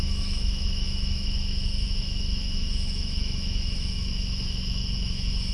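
Steady night chorus of crickets and katydids, a continuous shrill trill at two high pitches, over the low steady hum of the car.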